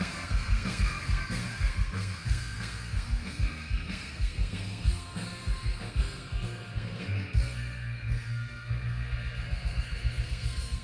Taipei EXPO Park - Taiwan rock band Fair
Zhongshan District, Taipei City, Taiwan, 27 October 2012, 16:28